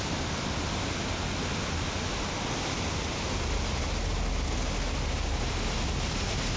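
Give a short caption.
Steady noise of rough sea surf breaking on the shore.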